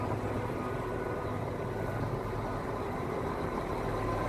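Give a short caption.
JR Hokkaido KiHa 261 series diesel railcar train pulling slowly into the platform.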